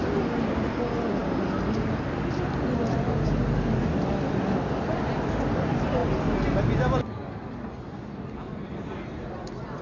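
Busy street ambience with indistinct voices of people talking close by. About six and a half seconds in, it cuts off abruptly to quieter street noise.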